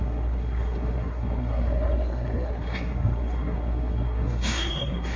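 City transit bus heard from on board: a steady low engine drone and road rumble, with a click about halfway through and two short hisses near the end.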